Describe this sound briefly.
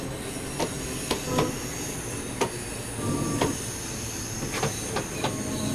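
British Rail Class 314 electric multiple unit running.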